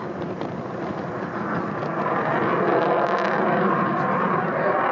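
Distant jet noise from a Dassault Rafale's twin turbofan engines as it flies its display high overhead, a steady rush that swells about two and a half seconds in.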